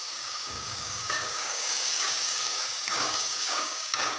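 Water poured into a hot kadai of fried onions and sauces, hissing and sizzling. From about a second in, a steel spatula stirs and scrapes through the sauce in repeated strokes.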